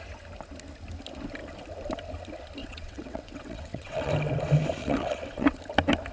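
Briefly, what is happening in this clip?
Underwater sound heard through a camera's waterproof housing.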